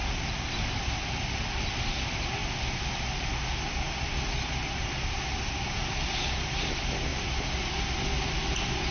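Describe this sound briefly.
Steady road-traffic noise.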